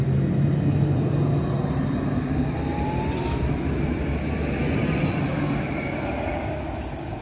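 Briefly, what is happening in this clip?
C2-class Citadis tram moving off from a stop and drawing away: a low hum and rumble of the wheels on the rails, loudest just after it starts moving.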